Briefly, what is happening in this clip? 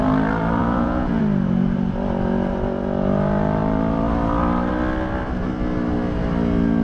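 Kawasaki Ninja 400 parallel-twin with a Yoshimura R11 full-system exhaust under way, heard from inside the rider's helmet. The revs climb steadily and drop sharply several times.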